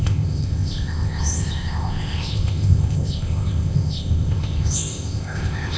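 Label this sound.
bird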